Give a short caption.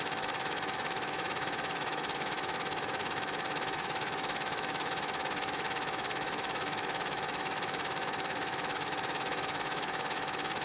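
8 mm film projector running: a steady mechanical whir with a fast, even clatter and a constant whining tone.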